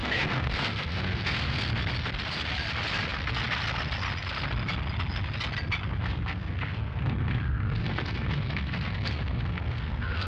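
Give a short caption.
Old film soundtrack of a battlefield at night.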